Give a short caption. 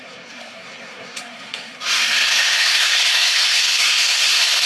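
A handheld power tool run in bursts.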